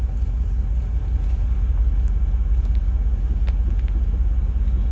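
Steady low rumble of an automatic car's engine and tyres, heard from inside the cabin as it drives slowly along the road, with a few faint ticks near the end.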